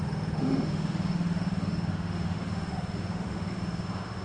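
A motor running steadily, a low, evenly pulsing drone with no change in speed, with a thin high steady whine above it.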